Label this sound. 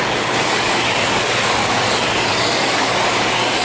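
aviary ambience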